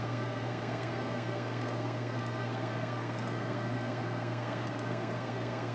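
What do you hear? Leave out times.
Desktop computer's cooling fans running steadily, a constant whir over a low hum with a faint steady high tone, while the CPU runs a full-load stress test.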